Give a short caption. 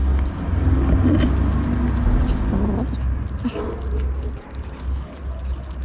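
Kittens eating wet cat food from a plate, with small wet chewing and smacking clicks.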